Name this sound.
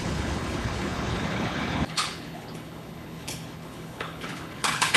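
dishes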